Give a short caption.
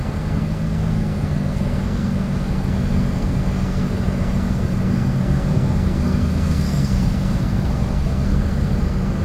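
A road vehicle under way, heard as a steady rumble of engine and road noise.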